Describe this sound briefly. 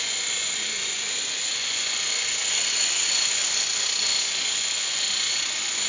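Esky Belt CPX electric RC helicopter in flight: a steady, high-pitched whine from its motor and rotor head.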